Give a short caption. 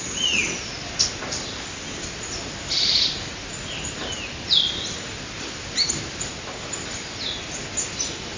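Wild birds calling: a steady run of short, high chirps and quick downward-sweeping whistles from several birds, over a faint steady background noise.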